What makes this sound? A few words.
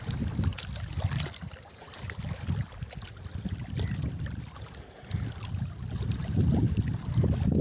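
wind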